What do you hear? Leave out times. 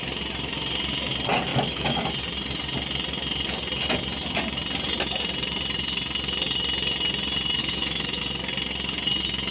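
SANY SY220C crawler excavator's diesel engine running with a steady high whine and a fast rattling pulse underneath, while the bucket knocks against rocks a few times.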